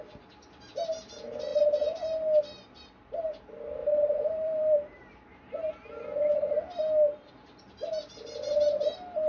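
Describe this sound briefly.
Ringneck dove cooing over and over.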